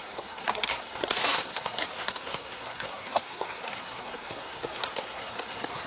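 Horse hooves clip-clopping in an uneven rhythm.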